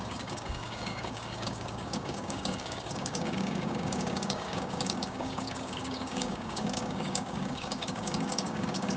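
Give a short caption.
Steady outdoor rushing hiss with short, high chirps and ticks from small birds at a feeder scattered through it.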